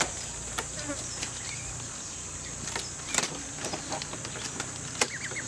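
A spoon clicking a few times against a bowl during eating, sharp single clicks a second or more apart. Behind it runs a steady high-pitched insect drone.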